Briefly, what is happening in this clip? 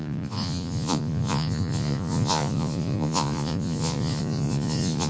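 A small hand digging tool scraping and gouging damp clay soil out of a hole, with irregular crunches and sharp scratches over a steady low hum.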